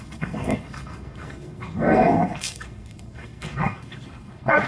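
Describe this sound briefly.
Two poodles, a standard and a miniature, playing rough, giving a few short barks and play noises among soft scuffling.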